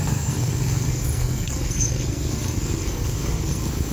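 Low, steady rumble of a motorcycle engine running close by, with a couple of faint clicks about one and a half seconds in.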